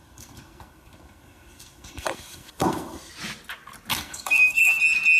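A few sharp knocks, then from near the end a Minn Kota Talon deploy alarm sounds: a high, pulsing beep that warns the Talon anchors are still down.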